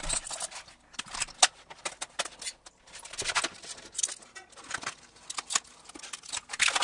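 High-temperature tape being pulled off its roll in short, irregular pulls and wrapped around a block of four prismatic LiFePO4 battery cells, with pauses between pulls.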